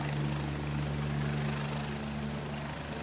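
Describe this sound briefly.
Helicopter on its helipad being warmed up on the ground, its engine and rotor running with a steady drone. Motorbikes and cars pass close by on the road.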